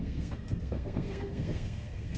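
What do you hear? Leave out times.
Railway passenger carriage running along the track, heard from inside: a steady low rumble with irregular sharp clicks as the wheels pass over rail joints and points.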